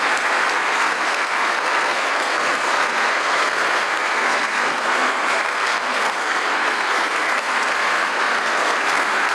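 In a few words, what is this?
applause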